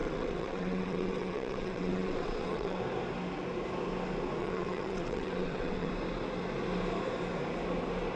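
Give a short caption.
Personal watercraft engine running hard to drive a Flyboard's water jet through its hose, with water rushing and churning around it; the engine note wavers slightly up and down as the throttle is eased and opened.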